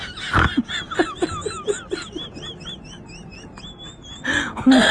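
Stifled, high-pitched giggling: a quick run of short squeaky laughs with a wavering high tone, followed by a louder cry near the end.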